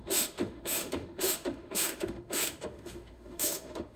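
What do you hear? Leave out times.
Hand ratchet with a socket extension clicking as it runs in a small bolt.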